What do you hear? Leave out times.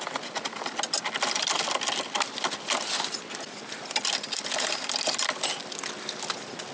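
Irregular light clicks and rattles of electrical wiring and metal fittings being handled as the power supply is pulled out of a gas pool heater.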